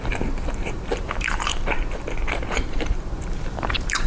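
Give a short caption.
Close-miked biting and chewing of a breaded vegan chicken tender: a steady run of small, irregular crunches.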